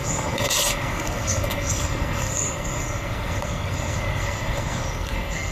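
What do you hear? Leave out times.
Metal spoon and fork clinking and scraping now and then against a plate, a few sharp clicks spread out with long gaps between.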